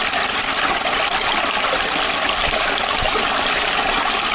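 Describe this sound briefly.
Shallow rocky stream flowing and trickling steadily.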